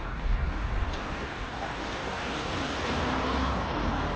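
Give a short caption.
A car passing.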